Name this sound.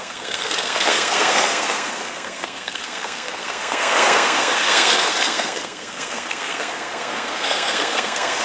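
waves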